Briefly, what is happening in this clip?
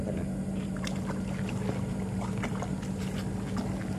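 A hooked tilapia splashing now and then at the surface while it is played on a pole, over a steady low hum.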